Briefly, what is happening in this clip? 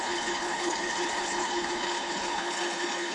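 Milling machine spindle running with a centre drill cutting into aluminium bar stock.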